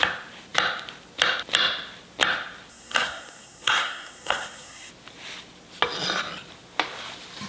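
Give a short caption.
Kitchen knife chopping carrot on a wooden cutting board.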